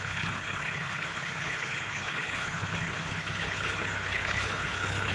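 A steady low engine hum, like an idling motor, over faint outdoor noise; a louder, rougher sound starts shortly before the end.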